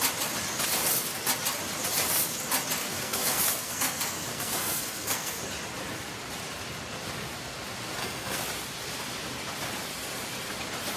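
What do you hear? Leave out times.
1992 Kolbus HD150 three-knife book trimmer running inline with its perfect-binding line: a steady mechanical clatter with rapid, repeated clicks.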